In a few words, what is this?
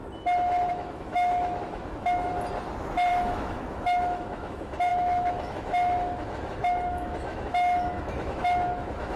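crossing bell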